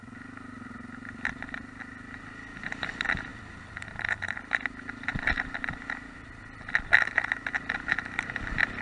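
Yamaha XT660X's single-cylinder engine running at a steady low speed, under a dense clatter of short rattles and knocks as the bike jolts over a potholed dirt track. The rattling comes in bunches and is heaviest in the second half.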